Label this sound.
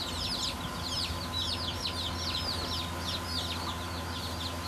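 chicks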